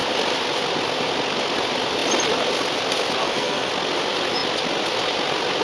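Running noise of an Alexander Dennis Enviro400 double-decker bus, heard from the upper deck, sped up four times so that it becomes a steady, even hiss.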